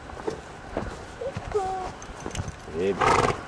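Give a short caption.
A pony walking on grass while being led, its hooves faintly thudding.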